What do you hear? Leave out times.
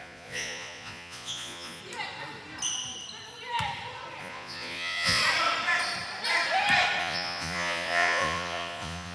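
A basketball bouncing on a hardwood gym floor during play, amid voices calling out, all echoing in the large hall.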